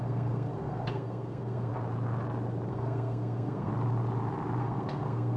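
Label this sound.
aircraft engine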